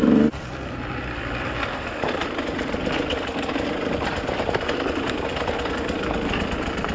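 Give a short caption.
Dirt bike engine running while being ridden.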